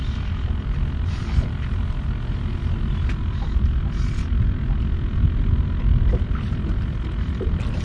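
Wind buffeting the microphone, a steady low rumble, with a few brief sharp knocks.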